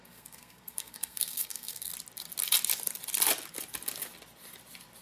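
Shiny foil wrapper of a Donruss basketball card pack crinkling and tearing as it is pulled open by hand, loudest about three seconds in.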